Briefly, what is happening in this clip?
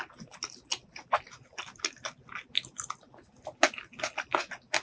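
Close-miked human chewing: a dense stream of wet mouth clicks and small crunches.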